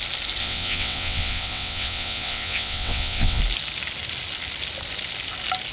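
Pigeon breasts sizzling in garlic butter in a cast-iron Dutch oven lid: a steady frying hiss with a few small pops, the sharpest about three seconds in.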